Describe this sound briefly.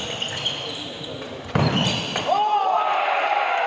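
Badminton rally in a large indoor hall.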